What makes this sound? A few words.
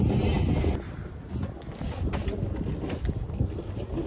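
engine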